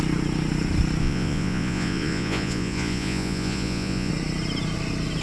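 An engine running steadily at an even pitch, a low drone.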